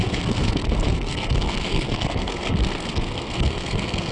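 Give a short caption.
Wind buffeting the microphone of a camera on a moving bicycle: a loud, gusty low rumble that rises and falls irregularly.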